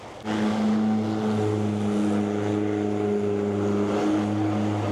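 Turbo diesel longtail boat engine running loud at steady revs, holding one pitch. It starts suddenly about half a second in and cuts off abruptly just before the end.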